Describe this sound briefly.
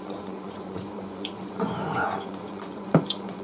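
Two people eating roast chicken and rice by hand off a banana leaf: scattered wet chewing and lip-smacking sounds and small clicks of fingers picking at the meat, over a steady low hum.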